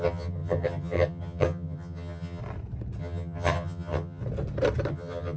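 Small metal embellishments, an ornate filigree piece and a metal ring, clicking and tapping lightly as hands shift them around on a wooden panel board. Scattered light knocks and scrapes, a few louder taps standing out.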